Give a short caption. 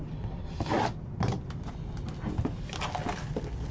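A cardboard Panini Court Kings trading-card hobby box being handled and opened by hand: irregular tearing, crinkling and scraping of its wrapping and cardboard.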